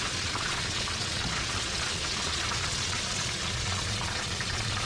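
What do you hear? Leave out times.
Butter sizzling as it melts and foams in a hot frying pan.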